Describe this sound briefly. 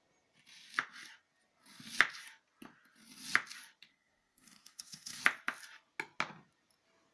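Knife slicing an onion into rings on a plastic cutting board.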